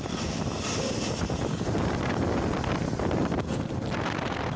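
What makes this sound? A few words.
wind noise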